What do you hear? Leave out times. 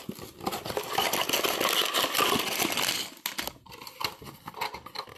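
A small LEGO cardboard box being torn open and handled.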